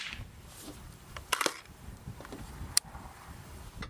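Rifle and gear being handled on a wooden shooting bench: a few sharp clicks and knocks about one and a half seconds in, and one more sharp click about three seconds in, over a low wind rumble on the microphone.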